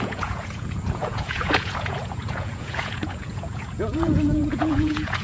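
Feet wading through shallow marsh water, scattered splashes and sloshing, over a low wind rumble on the microphone. About three and a half seconds in, a voice holds one long note for about a second.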